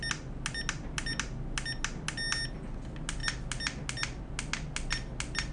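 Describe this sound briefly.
Eachine VR007 FPV goggles giving short, faint beeps as their buttons are pressed to step through receiver channels in search of a video signal. A few scattered beeps come first.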